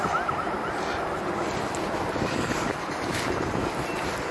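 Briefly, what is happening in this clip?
Wind buffeting a phone's microphone: a gusty, unsteady rumbling noise with no engine or voice standing out.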